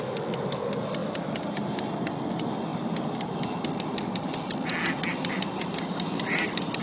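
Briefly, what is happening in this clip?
Geared K'nex motor drive and paddle wheel of a homemade RC paddle steamer running.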